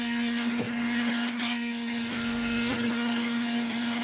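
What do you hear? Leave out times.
Electric random orbital sander running with a steady hum, roughing up the faces of sample boards with coarse 60 or 80 grit paper to give them texture before primer.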